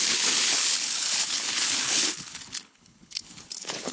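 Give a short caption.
Plastic carrier bag being handled and crumpled close by: scattered light rustles and knocks.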